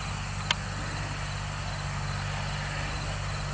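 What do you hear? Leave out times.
A John Deere 5403 tractor's three-cylinder diesel engine running at a steady low drone while it pulls a hay side rake, with insects chirping in a steady repeating rhythm over it.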